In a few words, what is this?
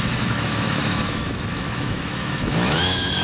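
tiller engine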